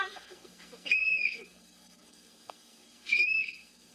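Two short, high whistle tones about two seconds apart, each held nearly steady for about half a second.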